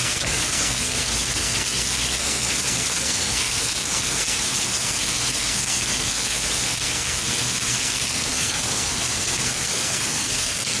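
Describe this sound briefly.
Paper and plastic stationery packaging handled: soft rustling and small crackles over a steady rain-like hiss.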